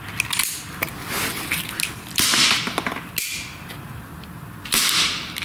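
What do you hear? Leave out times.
Small sharp clicks and taps of a Well G293A airsoft revolver being loaded by hand: BBs pressed into its cartridge shells and the shells clicked into the cylinder.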